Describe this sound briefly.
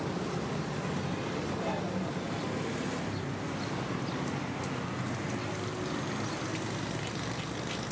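Steady street traffic of cars and motorcycles, with indistinct voices in the background.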